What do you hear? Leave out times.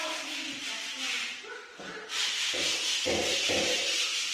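A continuous scratchy rubbing noise, with indistinct voices in the background.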